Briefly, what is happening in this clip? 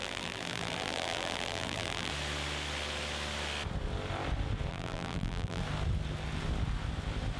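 Cessna 172's piston engine and propeller running steadily.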